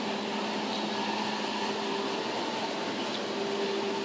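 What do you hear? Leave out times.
Paper slitter-rewinder running: a steady mechanical noise with a constant low hum and no break or change.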